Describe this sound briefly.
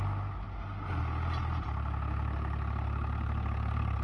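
Swaraj tractor's diesel engine running hard as the tractor is driven over sandy slopes.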